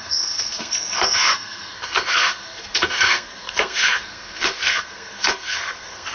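Kitchen knife chopping vegetables on a plastic cutting board: sharp taps of the blade on the board, roughly one every second, with short scraping slices between them.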